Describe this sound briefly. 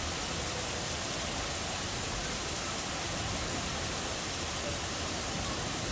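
Heavy rain pouring steadily in a thunderstorm.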